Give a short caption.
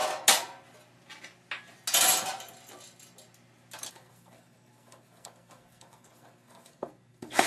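Metal clinks, knocks and scrapes of a screwdriver and hands working wires loose from steel electrical junction boxes.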